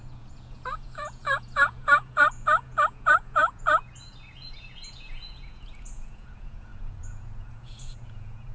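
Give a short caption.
Eastern wild turkey yelping.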